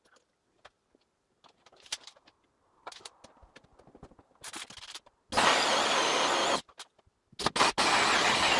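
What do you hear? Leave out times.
Power drill boring holes for ceiling spotlights through wooden ceiling boards.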